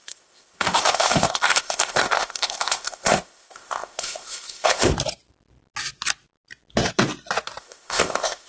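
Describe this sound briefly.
Hands handling a Samsung Galaxy A12 phone box and its cardboard and paper packaging: irregular rustling, crinkling and tapping in quick runs with short pauses.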